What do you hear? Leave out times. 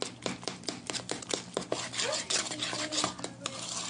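A spoon stirring and scraping thick johnnycake batter around a mixing bowl in quick, repeated strokes, folding the flour into the wet ingredients.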